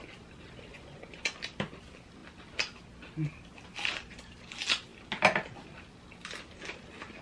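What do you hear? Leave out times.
Close-miked chewing and crunching of fried breaded pork cutlet, in irregular short bursts with scattered sharp clicks.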